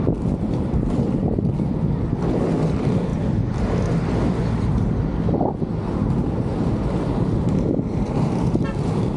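Steady wind rushing over the microphone while skating fast, mixed with the low rumble of inline skate wheels rolling on asphalt.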